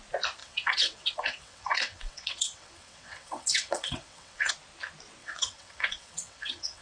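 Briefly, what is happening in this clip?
Close-up chewing of soft cream-filled bread: many short, wet mouth clicks and smacks.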